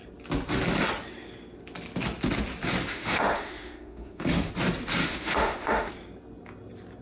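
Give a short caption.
Chef's knife slicing through a head of cabbage onto a cutting board.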